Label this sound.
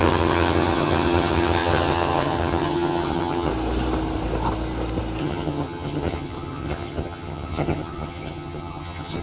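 car engine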